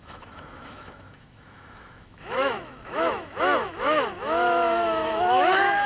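Stock 7mm brushed micro-quad motors spinning Hubsan clear props. The throttle is blipped up and down four times, each a rising-and-falling whine. The motors then hold a steady high whine that steps up in pitch near the end.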